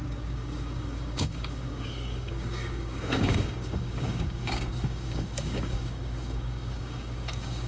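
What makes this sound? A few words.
motor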